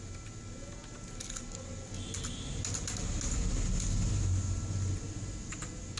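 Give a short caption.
Computer keyboard keystrokes: scattered single key clicks.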